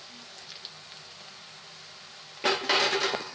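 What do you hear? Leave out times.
Vegetable pakoras deep-frying in oil in a metal kadai: a steady sizzle with a few light taps of a slotted spatula.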